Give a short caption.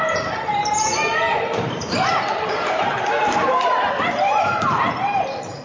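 A basketball game in an echoing sports hall: the ball bouncing on the wooden court while players, coaches and spectators shout.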